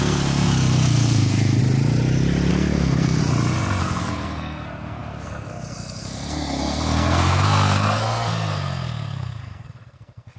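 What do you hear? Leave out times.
Two single-cylinder motorcycles, a Bajaj Pulsar N160 and a Yamaha R15 V3, running close by and revving up and down as they push through shallow water and wet sand.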